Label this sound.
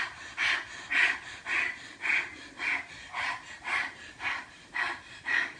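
breathing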